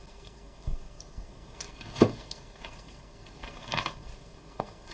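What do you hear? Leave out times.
Knife and fork clicking and scraping on a plate as cooked pork steak is cut up: scattered short knocks.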